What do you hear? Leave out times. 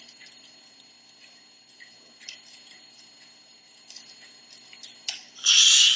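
Near quiet: faint scattered clicks over a faint, steady high-pitched whine.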